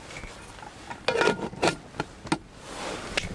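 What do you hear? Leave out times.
Metal camp cookware handled on a table.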